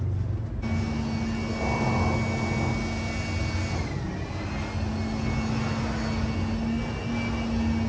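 Small handheld electric blower running with a steady whine, blowing dust out through a car's open doors. It starts about half a second in and dips briefly in pitch midway.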